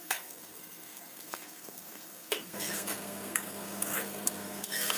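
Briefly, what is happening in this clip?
Metal spoon stirring and scraping thick semolina halwa in a kadhai, with scattered clicks of the spoon against the pan over a light sizzle of hot ghee.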